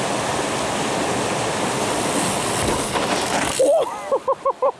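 A steady, loud rushing noise that cuts off abruptly near the end. It is followed by a quick run of short, repeated pitched sounds, about six a second.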